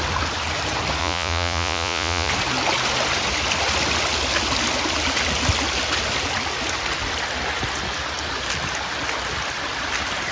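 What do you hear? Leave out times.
Spring water running over rocks and gravel in a shallow stream, a steady rushing wash.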